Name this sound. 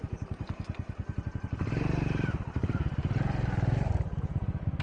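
vehicle engine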